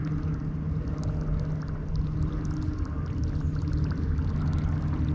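Gentle water gurgling and lapping with scattered small ticks, over a steady low hum.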